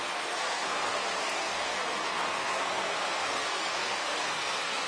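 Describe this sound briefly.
A Chu-Kuang express hauled by an E200-series electric locomotive running through a station.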